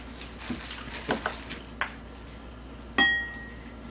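A spoon scraping and tapping against a bowl of fried rice: a few soft taps, then about three seconds in one sharp clink that rings briefly.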